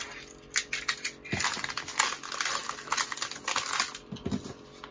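Clear plastic bags rustling and crinkling with many light clicks and taps as a thin metal curb chain and bagged kit parts are handled on a tabletop.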